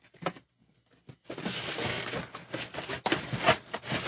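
Cardboard box and packaging handled: rustling and scraping with small knocks as the large toy jet is worked out of its box, starting about one and a half seconds in after a nearly quiet start.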